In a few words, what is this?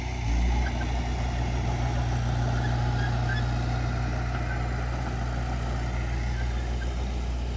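diesel engine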